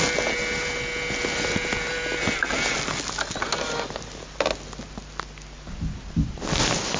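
Handling and clicking of an old handheld camcorder's buttons and controls. A steady whine lasts for the first couple of seconds, scattered clicks and knocks follow, and a short rustle comes near the end.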